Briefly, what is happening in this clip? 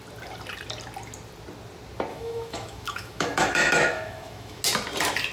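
Wooden spoon stirring pickling brine in a stainless steel saucepan: the liquid swirling, with light clinks and scrapes of the spoon against the pot.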